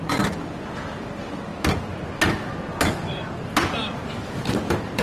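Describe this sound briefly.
Heavy meat cleaver chopping into a pork carcass on a stainless steel table: about ten sharp chops at uneven spacing.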